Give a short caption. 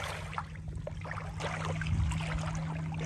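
Small waves lapping onto a shell beach.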